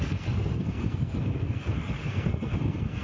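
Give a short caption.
Road and wind noise in a car travelling at motorway speed: a steady rush of tyres on tarmac.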